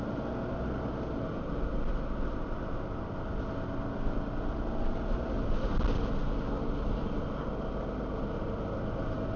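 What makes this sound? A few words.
bus engine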